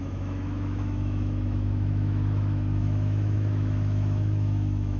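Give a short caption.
Bus's diesel engine running steadily with a deep hum.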